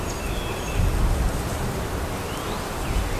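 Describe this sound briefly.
Outdoor ambience: a few faint, short bird chirps over a low, uneven rumble.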